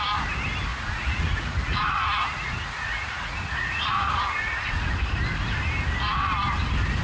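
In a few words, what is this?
goose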